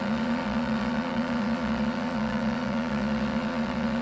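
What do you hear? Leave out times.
Truck-mounted carpet cleaning machine running in the back of a van: a steady engine and vacuum blower drone with a strong low hum.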